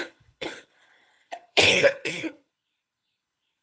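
A woman ill with fever coughing in a fit of about five coughs, the loudest two coming together about two seconds in.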